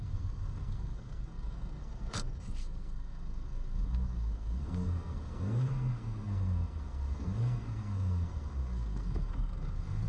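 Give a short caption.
Volkswagen Golf V 1.6 FSI naturally aspirated four-cylinder petrol engine, heard from inside the cabin while driving, over steady road and tyre rumble. The engine note rises and falls several times as engine speed changes.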